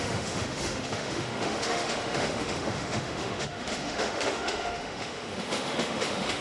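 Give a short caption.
JR Kyushu 817-series electric train running past at close range, its wheels clattering over the rail joints in a dense rumble.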